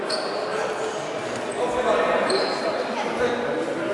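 A basketball bouncing a few times on a wooden sports-hall floor, amid indistinct, echoing voices of players and spectators.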